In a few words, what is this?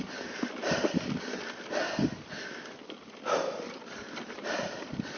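breathing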